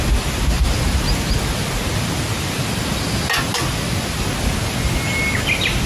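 A small metal cooking pot is set down on a camping stove, giving two sharp metallic clinks just past halfway, against quiet outdoor background.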